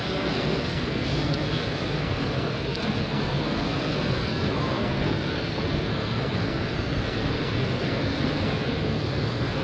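Steady background noise of a large, busy exhibition hall: a continuous wash of distant crowd murmur and ventilation.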